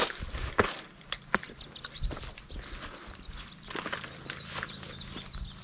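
A hiker's footsteps on granite rock and dry grass, several distinct steps in the first couple of seconds, then softer.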